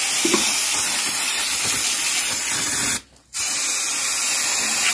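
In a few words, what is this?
spray can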